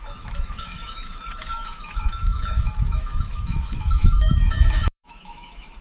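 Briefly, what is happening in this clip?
Bells on a flock of goats and sheep ringing steadily.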